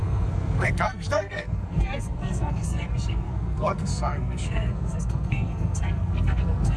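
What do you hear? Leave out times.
Suzuki Carry kei pickup's small engine running under way, with road noise heard inside the cab.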